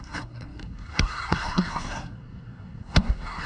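Low wind rumble and scraping handling noise from an angler fighting a hooked fish on a rod and reel, with two sharp knocks, about half a second in and again about two and a half seconds in.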